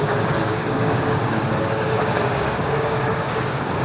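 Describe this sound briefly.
Indoor swimming pool sound: a steady wash of water splashing and lapping from swimmers doing lengths, with a low constant hum underneath.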